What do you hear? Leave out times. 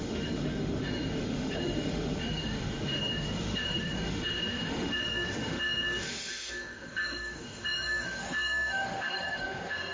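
Crandic's EMD MP15AC diesel switcher passing slowly: engine rumbling, wheels giving a steady high squeal and clicking over rail joints.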